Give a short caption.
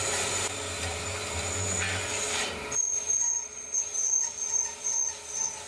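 Metal lathe spinning a steel truck rim while a cutting tool works its surface.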